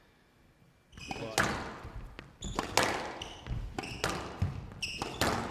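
Squash rally: a series of sharp strikes of racket on ball and ball on the court walls, starting about a second in and coming every half second to a second, in a reverberant hall.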